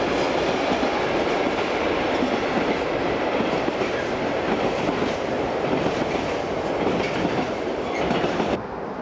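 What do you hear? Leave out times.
A long container freight train running past close by: a steady loud rumble of the wagons with irregular clatter of the wheels over the rail joints.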